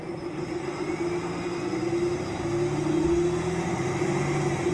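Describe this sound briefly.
Interior sound of a city transit bus underway.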